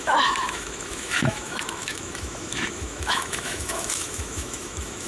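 A dog whining briefly, with a sharp knock about a second in and scattered clicks from a crackling wood fire.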